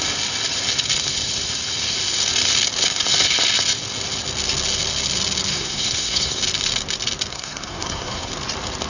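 High-voltage arc from a flyback transformer driven by a 24-volt ZVS driver, sizzling with a steady hiss and crackle as it burns into a galvanized wire and throws off sparks. It is loudest about two and a half seconds in and thins to scattered crackles over the last few seconds.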